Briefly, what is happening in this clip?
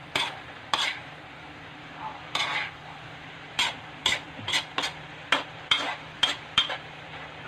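Stir-frying cabbage, green beans, carrots and meat in a wok: a spatula scrapes and tosses against the pan in irregular runs of quick strokes over a steady sizzle.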